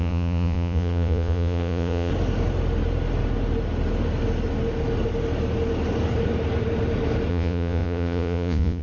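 Light single-engine plane's engine and wind noise heard inside the cabin during landing, a steady loud drone with a held tone through most of it. A sharp click comes near the end, and the noise drops after it.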